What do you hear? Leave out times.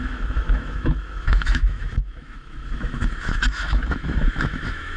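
ATV engine running as the quad bike rides a rough dirt trail, with wind rumbling on the microphone.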